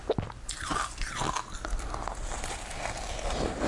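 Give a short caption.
Close-miked crunching and chewing of mouthfuls of shaved ice: a dense, irregular crackle of ice breaking between the teeth.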